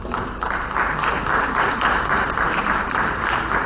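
Audience applauding: many overlapping hand claps that swell about half a second in and ease off near the end.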